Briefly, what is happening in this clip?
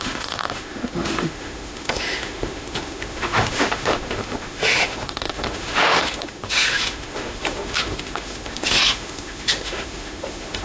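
Metal utensil stirring and scraping through thick hamburger gravy in a cast-iron skillet, in irregular strokes with occasional clinks against the pan.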